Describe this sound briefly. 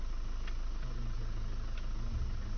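Jeep engine running with a steady low rumble, plus a couple of faint clicks.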